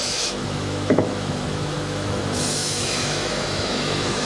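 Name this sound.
bench polisher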